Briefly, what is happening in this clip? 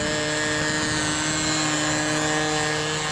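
RC model autogyro's motor and propeller droning overhead.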